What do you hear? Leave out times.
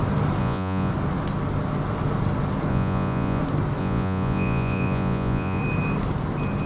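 Batter and toppings sizzling on a hot flat dosa griddle over a steady low hum.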